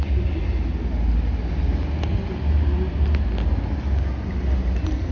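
Outdoor street ambience dominated by a gusty low rumble of wind buffeting the microphone, with faint voices in the background and a few short clicks.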